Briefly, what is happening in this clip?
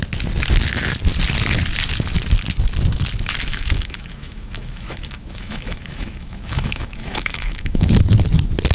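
Hands crushing and breaking dry, crispy soap: stacked thin soap slices snapping and soap curls crumbling into flakes, a dense crackling crunch with several louder spells of crunching.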